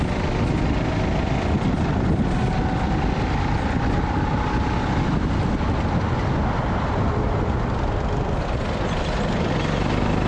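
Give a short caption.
Go-kart engine running at speed, heard from on board the kart, its pitch rising several times as it picks up speed.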